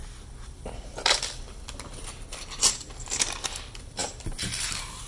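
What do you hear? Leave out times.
Plastic packaging crinkling and rustling in short, irregular bursts, with a few light clicks of game pieces being handled on a table.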